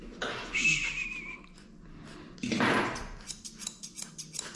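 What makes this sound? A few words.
scissors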